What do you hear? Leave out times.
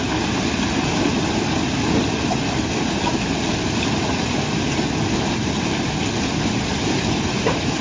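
A boat engine running steadily at idle, a constant low drone.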